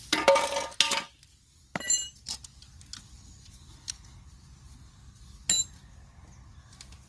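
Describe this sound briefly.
Scattered metallic clinks and clatters of hand tools and metal fixings being picked up and handled.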